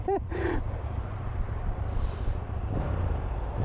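KTM 890 parallel-twin engine idling with a steady low rumble.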